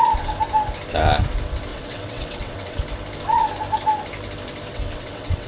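A zebra dove (perkutut) cooing twice, about three seconds apart. Each call is a rising note and then a quick run of short, even notes. A brief louder sound follows the first call, and a few light knocks come from hands at the wire cage.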